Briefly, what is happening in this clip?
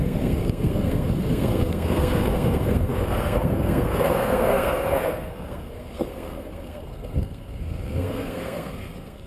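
2010 Ford F-150 pickup driving on a snow-covered ice track, heard from a camera mounted on its side: a loud rush of wind over the microphone and tyre noise, with the engine underneath.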